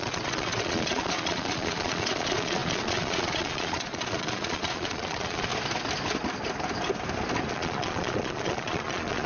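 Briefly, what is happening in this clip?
Several vintage single-cylinder stationary engines with open flywheels running together, a continuous rapid clatter of firing and knocking.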